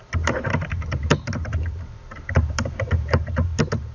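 Typing on a computer keyboard: rapid key clicks with low thuds, in two quick runs with a short pause between them.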